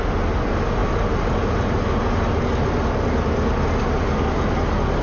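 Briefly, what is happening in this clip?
Class 47 diesel-electric locomotives' Sulzer engines running close by, a loud, steady drone with its weight deep down.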